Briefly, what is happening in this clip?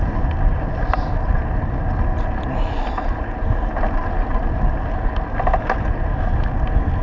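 Bicycle riding along an asphalt road, heard from a camera mounted on the bike: steady rumble of wind and road noise, with scattered clicks and rattles from the bike going over bumps.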